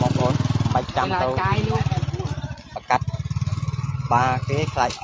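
A small engine running steadily as a low, even pulsing rumble, with a man's voice talking over it; the engine sound drops out briefly a little past the halfway point.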